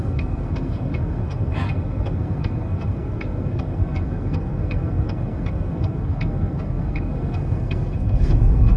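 A car's indicator flasher clicking steadily, about three clicks a second, heard inside the cabin over a low engine and road rumble that grows louder near the end.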